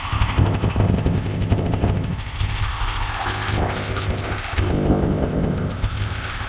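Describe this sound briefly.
Motor Sich walk-behind tractor's engine running under load as its narrow rotary tiller churns through soil.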